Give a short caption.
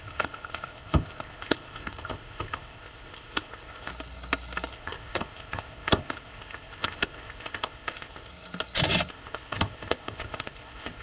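Japanese raccoon dog foraging with its nose in dry leaf litter: irregular rustling and crunching clicks.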